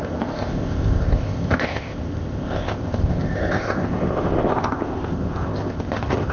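Bicycle riding over pavement: a steady rumble of tyres and air noise, with a few sharp clatters, about one and a half seconds in and again near the end.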